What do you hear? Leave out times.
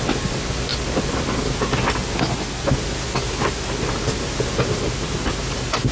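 Computer cables being handled and moved about a desk: scattered clicks and knocks of plastic plugs and cords, with rustling and a few short sliding, rasping stretches.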